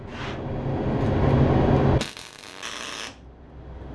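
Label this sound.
welder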